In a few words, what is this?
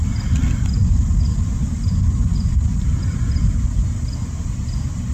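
insects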